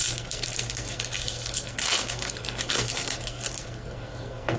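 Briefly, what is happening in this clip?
Upper Deck hockey card pack wrappers crinkling and tearing as they are torn open by hand: irregular rustling and sharp crackles.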